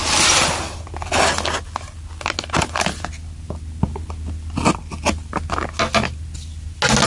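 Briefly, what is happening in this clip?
Plastic shrink wrap on a cardboard card box being slit with a blade and torn off.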